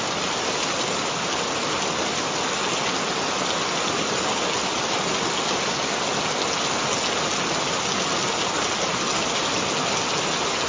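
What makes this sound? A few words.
rain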